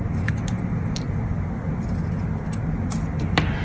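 Scissors snipping paper, trimming it from around the edge of a small glass cabochon: a few faint, separate snips over a low, steady room hum.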